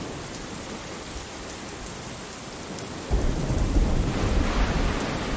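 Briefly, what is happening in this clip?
Steady rain falling on window glass.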